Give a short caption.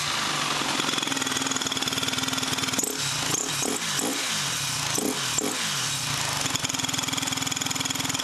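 Honda TRX 450R quad's single-cylinder four-stroke engine idling steadily.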